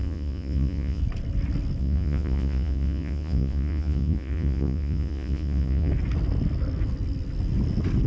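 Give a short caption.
Mountain bike riding fast down a dirt trail, heard from a camera on the bike or rider: a steady rumble of wind buffeting the microphone and tyres rolling on dirt, with frequent knocks and rattles as the bike goes over bumps.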